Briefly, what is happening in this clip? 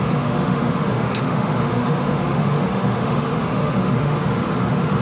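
Steady background hum and hiss.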